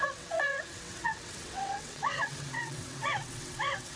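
A run of short, high-pitched whimpering cries, about two a second, each bending up and down in pitch.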